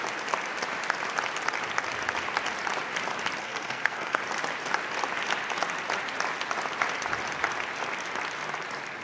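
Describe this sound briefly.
Audience applauding, welcoming a pianist onto the stage before he plays.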